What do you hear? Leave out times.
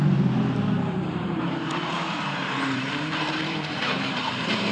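Subaru Impreza rally car's engine revving hard through the gears as it approaches and passes, the pitch climbing with each gear and dropping at each shift and braking, loudest in two stretches before fading away.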